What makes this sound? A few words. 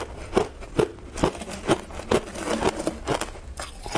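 ice chewing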